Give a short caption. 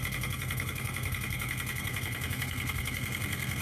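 The air-driven pump of a 12-ton air/hydraulic bottle jack runs with a fast, steady chatter as it pumps hydraulic fluid to raise a motorcycle lift.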